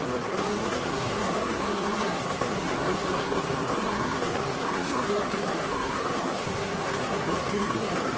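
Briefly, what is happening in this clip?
Steady drone of ship engines, a constant low hum with a steady higher whine over it.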